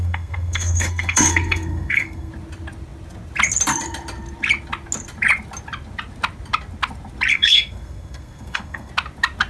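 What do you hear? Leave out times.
Caged Java sparrows and a budgerigar giving short, sharp chirps now and then, among small clicks and taps.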